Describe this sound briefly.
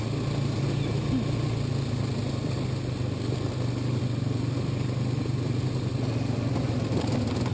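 Single-cylinder utility ATV engine running steadily as the quad rides along a gravel trail, picked up close by the camera mounted on the machine.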